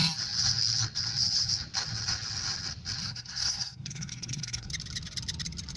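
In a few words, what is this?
hand tool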